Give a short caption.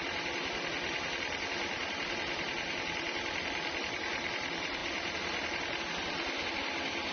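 Band sawmill running steadily, its motor and blade giving a constant mechanical sound that does not change.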